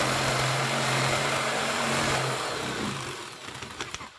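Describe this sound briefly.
Handheld electric jigsaw running and cutting through a thin wooden board.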